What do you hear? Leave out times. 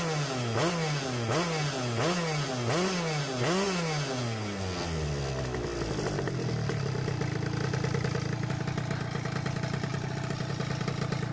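Two-stroke Yamaha Jog scooter engine running on a STIHL chainsaw ignition, revved up and down in quick repeated blips.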